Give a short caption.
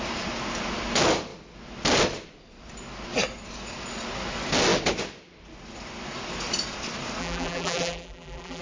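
Gunshots from other lanes of an indoor range, about ten sharp reports at irregular intervals, over the steady whir of the motorized target carrier bringing the paper target back to the stall.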